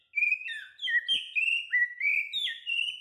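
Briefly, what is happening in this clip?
White-rumped shama singing: rapid strings of varied whistled phrases, broken by runs of sharp clicks and short pauses.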